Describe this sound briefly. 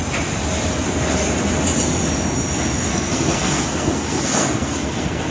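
CN freight train of autorack cars rolling past with a steady rumble of steel wheels on rail.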